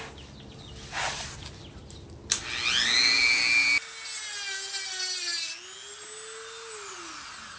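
Small corded handheld rotary tool spinning up to a high whine about two and a half seconds in. It runs with its pitch wavering as it cuts out the plastic wiring-connector opening in a car door, then winds down near the end.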